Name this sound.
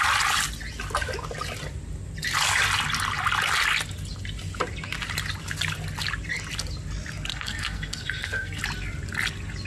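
water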